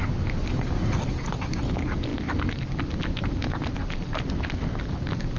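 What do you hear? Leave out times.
A tabby cat chewing a chicken neck, with many small irregular crunches and wet clicks as she chews lightly and works at the pieces. A steady low hum runs underneath.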